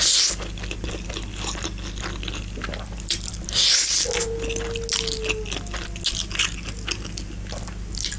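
A person slurps Samyang Buldak spicy instant noodles into the mouth twice, just after the start and again about four seconds in, with wet chewing and small lip-smacking clicks in between.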